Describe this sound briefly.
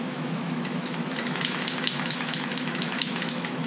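Spray can of self-etching primer hissing in two long passes.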